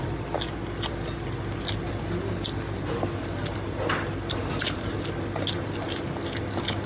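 A person eating by hand, chewing close to the microphone. Short wet mouth clicks and smacks come at irregular intervals over a faint steady hum.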